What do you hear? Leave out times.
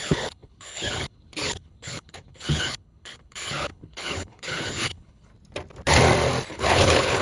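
Power tools working a plastic panel.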